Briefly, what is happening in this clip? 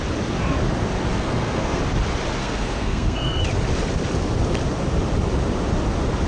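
Small surf waves washing around the ankles in shallow water, with wind buffeting the microphone.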